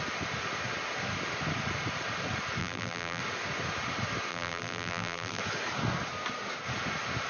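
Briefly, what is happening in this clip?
A fan running steadily: a constant hum with a few fixed whining tones over a low, fluttering rumble of moving air.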